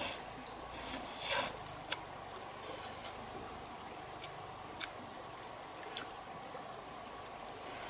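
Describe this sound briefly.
Steady high-pitched insect chorus, with scattered brief taps and rustles over it.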